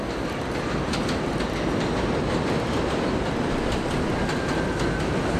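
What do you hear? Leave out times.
Budd-built R32 subway train pulling into an elevated station.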